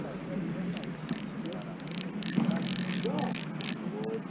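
Spinning reel clicking in quick, uneven runs of high ticks, densest around the middle.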